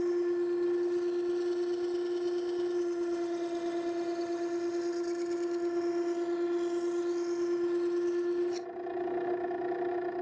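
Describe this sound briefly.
Makita 9820 electric wet sharpening stone running with a steady whine, while a steel plane iron held in a jig grinds against its 120-grit wheel with a hiss, rough grinding the bevel back toward 25 degrees.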